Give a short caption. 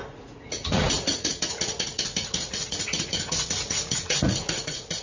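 A fork beating an egg in a stainless steel bowl.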